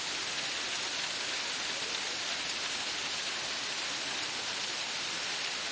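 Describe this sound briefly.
Heavy rain mixed with hail coming down, a steady dense hiss that does not let up.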